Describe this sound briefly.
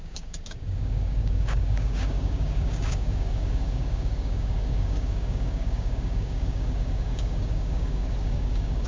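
A few clicks from dashboard buttons.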